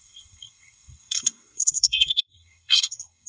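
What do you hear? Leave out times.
Brown-chested jungle flycatcher singing: repeated short phrases of quick, varied high notes, several running downward in pitch.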